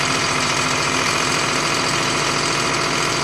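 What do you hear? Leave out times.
John Deere CRDI tractor's diesel engine running steadily with the throttle set to full. A fault holds the revs down to about 1500 rpm; it was traced to a failing sensor that reports diesel temperature and pressure.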